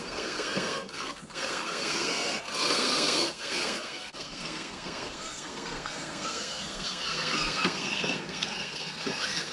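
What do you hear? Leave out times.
Electric motors and geared drivetrains of two RC rock crawlers whining, the pitch rising and falling as the throttle is worked while they crawl through a shallow rocky creek.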